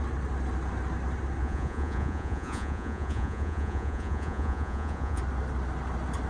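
Diesel engine of a 7-ton Heli forklift running steadily at idle, a deep low rumble with no change in pitch, while the forklift sits on a flatbed trailer during loading.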